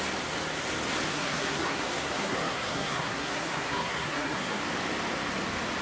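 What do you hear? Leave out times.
Steady road traffic noise with indistinct voices mixed in.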